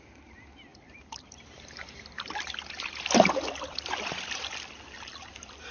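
Shallow water splashing as a released sea trout kicks free of the hand and swims off. The loudest splash comes a little past three seconds in, then the water settles to a light lapping.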